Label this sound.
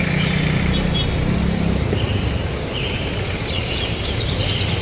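birds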